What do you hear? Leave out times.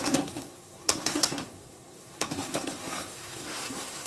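Steel spatula scraping and knocking against a non-stick kadhai as a fried egg paratha is lifted out of the oil, a handful of separate scrapes and clicks over a faint sizzle.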